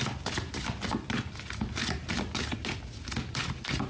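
A deck of oracle cards being shuffled and handled by hand: a faint, irregular run of light card clicks and rustles, several a second.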